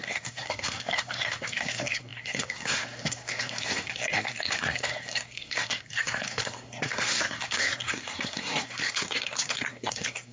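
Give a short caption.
A dog eating chicken and rice from a container, close up: a continuous, irregular run of wet chewing, smacking and licking, with small clicks of teeth and tongue against the container.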